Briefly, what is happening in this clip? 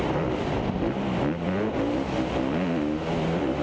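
Motocross dirt bike engine under hard racing load, revving up and dropping back again and again as the rider accelerates and shifts through the gears, heard from the rider's own bike.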